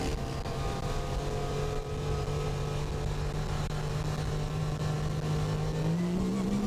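Supercharged Yamaha YXZ1000R's three-cylinder engine pulling under load, heard from the cockpit over a steady rush of noise. It holds a steady pitch, climbs about six seconds in, then drops sharply near the end as the gearbox shifts up.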